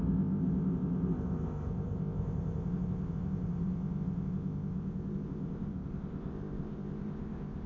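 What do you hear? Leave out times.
BMW 118i's 2.0-litre four-cylinder petrol engine heard from inside the cabin over steady road and wind noise.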